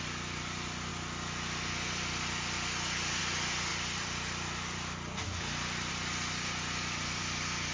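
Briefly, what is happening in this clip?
Pressure washer engine running steadily under the hiss of the high-pressure water jet blasting concrete pavers.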